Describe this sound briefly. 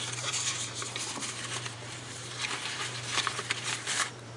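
Sticker sheets and paper being handled and sorted through: scattered soft rustles and short clicks, over a steady low hum.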